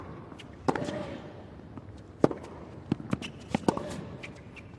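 Tennis rally: a ball struck by rackets in sharp single hits, the loudest about a second in and again near the middle, with lighter ball bounces and short squeaks of shoes on the hard court in between.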